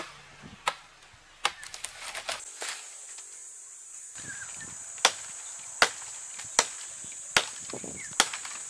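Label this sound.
chopping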